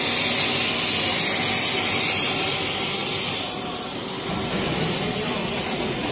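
Machinery of a PE helical corrugated pipe extrusion line running: a steady hiss with a low hum beneath, a little quieter from about halfway on.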